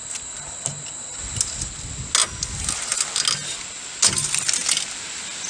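Pliers prying and scraping at a rusted steel sway bar link spacer, with a few sharp metallic clicks, the loudest about two and four seconds in.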